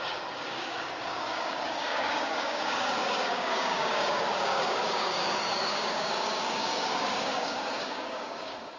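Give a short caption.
Jet airliners passing low overhead on landing approach. A narrowbody twinjet's engines sound loudly.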